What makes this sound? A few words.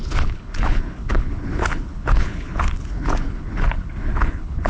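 footsteps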